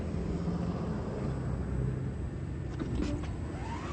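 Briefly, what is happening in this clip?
Transit bus engine running at the curb with a steady low rumble.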